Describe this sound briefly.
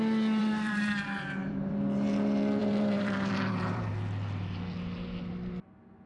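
Racing cars' engines running hard on the circuit, heard over several passes: the pitch climbs under acceleration and drops away as each car goes by or shifts down.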